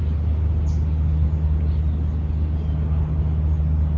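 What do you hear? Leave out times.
A steady low hum from a motor or distant traffic, with about four short, high bird chirps spread through it.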